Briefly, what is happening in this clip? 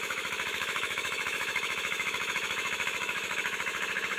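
A small engine running steadily, with a fast, even knocking beat.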